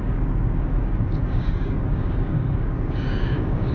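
Car cabin noise: a steady low rumble of road and engine noise heard from inside the car, with two faint brief higher sounds partway through.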